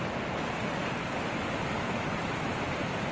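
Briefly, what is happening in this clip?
Small mountain stream rushing fast in white water, a steady loud rush.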